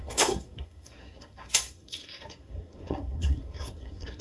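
Slurping and chewing a mouthful of Samyang spicy instant noodles: a few short slurps, the loudest at the start, with quieter chewing between them.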